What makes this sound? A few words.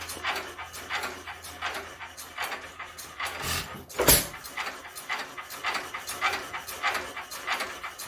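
hit-and-miss engine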